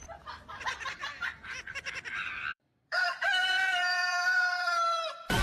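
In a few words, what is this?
crowing cry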